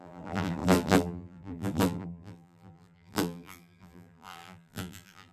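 A plastic Nissan 240SX tail light housing being handled and pressed against the car's rear bodywork: scraping and rustling of plastic on metal, then two sharp knocks, about three and four and a half seconds in.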